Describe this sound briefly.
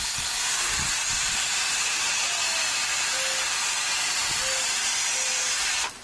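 Hand-pump pressure sprayer hissing as it sprays coil cleaner onto a heat pump's condenser coil, in four spells.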